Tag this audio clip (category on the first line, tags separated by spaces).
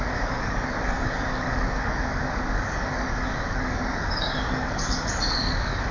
Soundscapes > Nature
sound-installation Dendrophone modified-soundscape field-recording soundscape natural-soundscape phenological-recording nature alice-holt-forest weather-data